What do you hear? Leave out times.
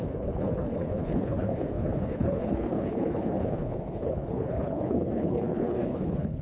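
Wind buffeting an action camera's microphone as a tandem paraglider descends and lands, a loud low rumble.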